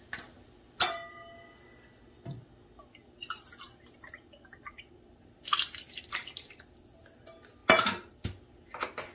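Milk being measured and poured in a kitchen: a clink with a short metallic ring from a stainless steel measuring cup about half a second in, quiet pouring and splashing of milk into the cup and then into a mixing bowl, and knocks as the cup and jug are set down near the end.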